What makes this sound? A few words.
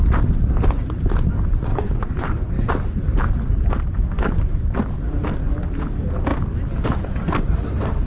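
footsteps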